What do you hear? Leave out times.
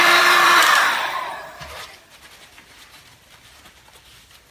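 Handheld heat gun blowing steadily over wet resin to pop surface bubbles, a rushing fan with a steady hum and a higher whine.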